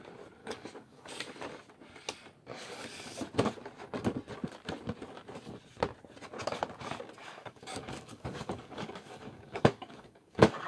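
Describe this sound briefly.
Handling noise: irregular clicks, knocks and rustles.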